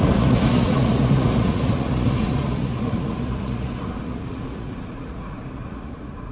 An intense knot point of railway traffic. trams and different types of trains passing by in different speeds.
soundmap nrw - social ambiences and topographic field recordings
22 September 2009